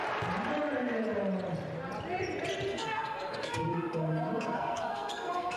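A basketball being dribbled on a hardwood court, under a steady din of crowd voices in the arena.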